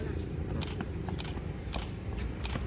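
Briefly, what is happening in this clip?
Steady low rumble of a motor scooter engine idling, with a few short sharp scrapes or clicks over it.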